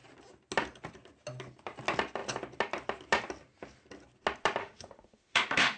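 Hard plastic clicks and clacks as a red plastic propeller is unscrewed and pulled off a racing quadcopter's motor by hand, in a series of sharp knocks.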